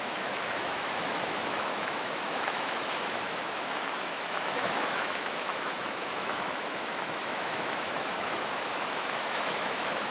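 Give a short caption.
Black Sea surf washing on the shore: a steady wash of waves that swells and eases.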